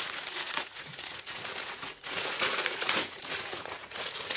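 Gift wrapping paper crinkling and rustling as a present is unwrapped by hand, in uneven crackles.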